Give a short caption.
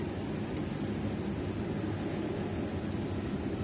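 Generator set engine running steadily, a constant low rumble with an even hum.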